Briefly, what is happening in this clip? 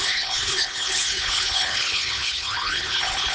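Battery-powered chainsaw cutting brush, its electric motor running with a steady high whine.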